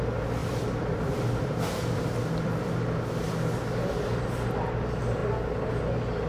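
Steady low hum of the restaurant's cooling equipment, with a couple of faint rustles about a half and one and a half seconds in as a burrito is bitten and chewed.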